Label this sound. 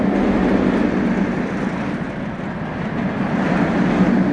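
roller coaster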